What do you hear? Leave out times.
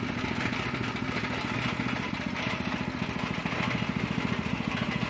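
Predator 212cc single-cylinder four-stroke gas engine on a cement mixer, running steadily at an even speed.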